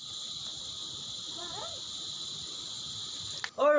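A steady, high-pitched chorus of insects drones without a break, then cuts off abruptly near the end.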